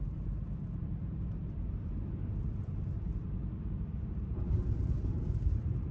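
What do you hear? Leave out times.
Steady low rumble of a car driving, its engine and tyres heard from inside the cabin.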